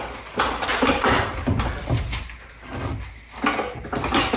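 Irregular knocks and scrapes of a manual transmission being worked up into place against the engine by hand, with a few sharper knocks near the start, about a second in, and near the end.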